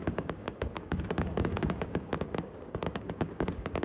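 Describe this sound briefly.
Aerial fireworks display: a rapid, continuous barrage of shell bursts and crackling.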